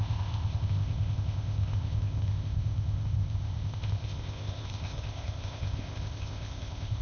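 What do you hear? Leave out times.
Toyota 22R-E fuel-injected four-cylinder engine idling steadily with a low, even hum.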